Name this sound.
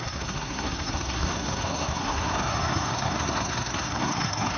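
steam train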